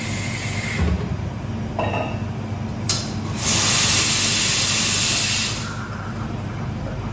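Espresso machine letting off a loud, steady hiss of steam for about two seconds, starting just after a click, over a steady low machine hum.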